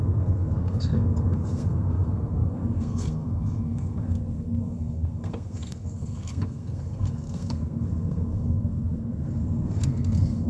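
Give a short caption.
Car driving, heard from inside the cabin: a steady low rumble of engine and tyre noise, with occasional light clicks.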